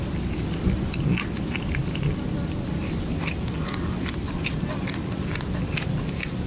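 A cat biting and chewing on a small snake: faint, irregular wet clicks and crunches, with one sharper click about six seconds in.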